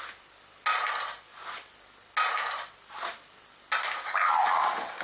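A Harry Potter Monster Book of Monsters prop box being worked open by hand: a repeated scraping clatter about every second and a half, then a quick run of clicks near the end as it comes open.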